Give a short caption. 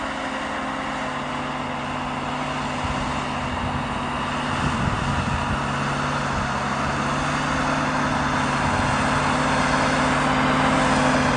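GAZ-66 truck's engine running steadily as it drives through deep snow, growing louder as the truck comes closer.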